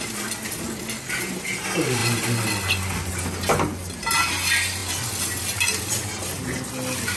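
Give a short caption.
Rice being heaped and swept on metal mandala offering plates by many hands at once. A continuous grainy hiss of grains running and scraping over the metal is broken by a handful of sharp metallic clinks that ring briefly.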